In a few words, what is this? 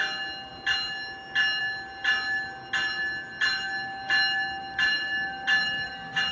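train bell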